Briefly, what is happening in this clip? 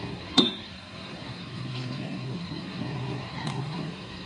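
Sweet potato balls frying in a pot of hot oil, a steady sizzle over a low rumble.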